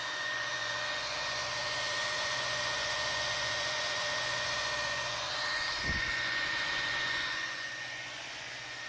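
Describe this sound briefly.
Electric drill running steadily as it drives a small drill-powered pump, circulating coolant through an electric drive unit for a leak test.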